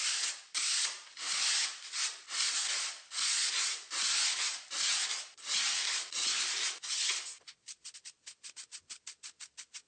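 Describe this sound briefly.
A hand rubbing and swiping dust and debris off the white plastic case of an iMac G5.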